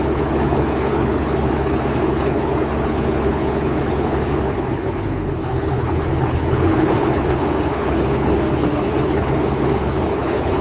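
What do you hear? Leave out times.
Diesel engine of heavy earthmoving machinery running steadily.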